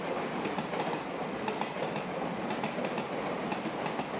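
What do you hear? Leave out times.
Indian Railways express passenger coaches rolling past at speed: a steady rumble of wheels on rail with a repeated clatter over the rail joints.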